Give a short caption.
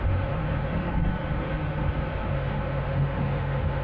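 Steady electrical hum from the recording setup, several fixed tones held throughout, over a faint uneven low rumble.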